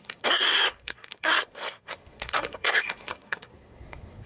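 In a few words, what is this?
cordless drill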